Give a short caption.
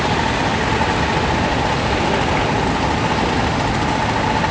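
A steady engine rumble with a faint steady whine above it, unchanging throughout.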